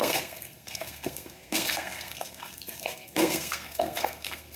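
A spoon stirring chicken pieces through a thick yogurt-and-spice marinade in a plastic bowl: several wet, squelching strokes with the spoon knocking and scraping on the bowl.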